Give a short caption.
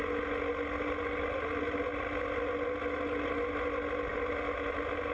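John Deere 2305 compact tractor's three-cylinder diesel engine idling steadily.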